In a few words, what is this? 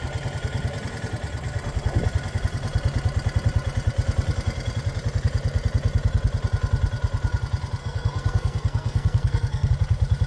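ATV engine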